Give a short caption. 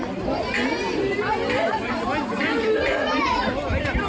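Many people's voices talking and calling over one another.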